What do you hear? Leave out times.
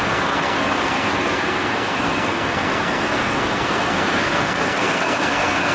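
Jet noise from a departing Boeing 777-200LR's twin GE90 turbofans at takeoff thrust: a steady rushing sound as the airliner climbs away.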